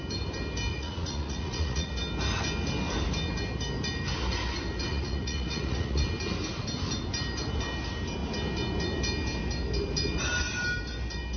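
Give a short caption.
A long freight train of autorack car carriers rolling steadily through a grade crossing: a continuous low rumble of wheels on rail.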